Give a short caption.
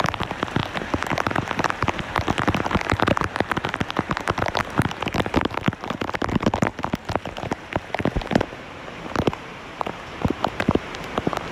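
Heavy rain falling on tree leaves: a steady hiss with many sharp individual drops hitting close by.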